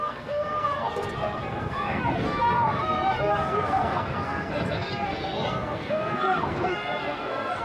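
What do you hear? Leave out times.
Several voices shouting encouragement from the sidelines at runners during a 300-meter hurdles race, overlapping one another so that no words stand out.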